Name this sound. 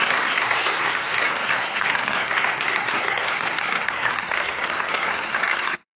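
applause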